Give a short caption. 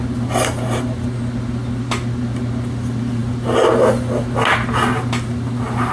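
Hands turning a metal tin can over, with soft scuffs and rubbing against its paper label and a few clicks of the metal.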